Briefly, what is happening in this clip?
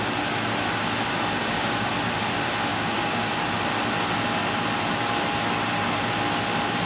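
Outdoor condenser unit of a 1999 Arcoaire 3-ton central air conditioner with a Copeland scroll compressor, running steadily just after starting up. An even fan rush with a steady hum in it.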